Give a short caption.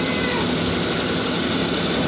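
Suzuki Mehran's small three-cylinder petrol engine running steadily at low revs.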